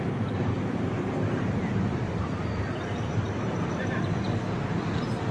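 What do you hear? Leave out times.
Steady downtown street ambience: traffic hum mixed with the indistinct voices of people in an outdoor plaza.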